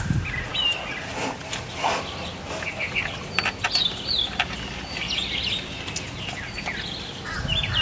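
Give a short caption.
Small birds chirping and singing in short repeated phrases throughout, with scattered light clicks from the thermostat housing and bolts being handled.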